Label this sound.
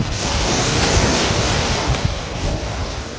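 ocean waves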